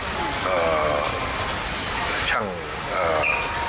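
A person speaking Thai, a few words with short pauses between them, over steady low background noise.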